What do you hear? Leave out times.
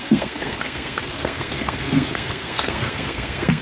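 Hands sorting a heap of small freshly caught fish on a plastic tarp.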